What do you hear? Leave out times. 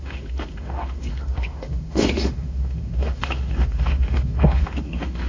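Close-miked eating sounds: chewing and wet mouth noises while eating spicy sundae-gukbap (Korean blood sausage and pork soup), with many short clicks of utensils against the bowl and pot. A steady low hum lies underneath, which the uploader puts down to wind and rain.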